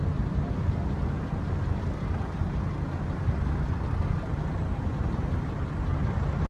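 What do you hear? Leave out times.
Steady low vehicle rumble of engine and road noise.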